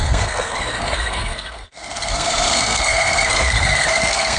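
MN78 Jeep Cherokee RC crawler's 280 brushed motor and gearbox whining as the truck drives over rough ground. The sound breaks off about two seconds in, then returns with a higher whine that wavers in pitch.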